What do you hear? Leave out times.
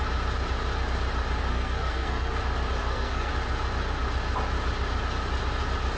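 Truck diesel engine idling steadily, a low even rumble.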